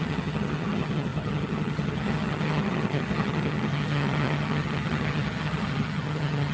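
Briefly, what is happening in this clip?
Landing Craft Air Cushion hovercraft running at full power as it comes ashore: a loud, steady roar of its gas turbines and large shrouded propellers. It is mixed with the sound of a CH-47 Chinook tandem-rotor helicopter hovering overhead.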